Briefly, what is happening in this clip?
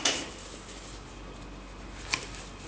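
Soft handling sounds of crocheting thick t-shirt yarn around a wooden rod with a metal hook: faint rustling.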